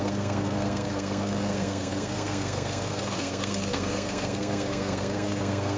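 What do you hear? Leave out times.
Troy-Bilt TB360 walk-behind mower engine running steadily while the mower mulches dry leaves, with a few sharp cracks of leaves and twigs hit by the blade.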